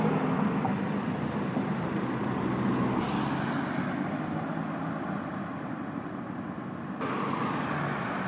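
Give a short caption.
Road traffic noise: cars passing on a city street.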